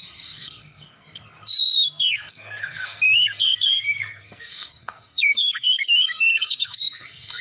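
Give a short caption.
Oriental magpie-robin singing.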